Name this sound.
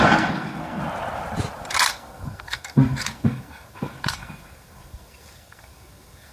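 shotgun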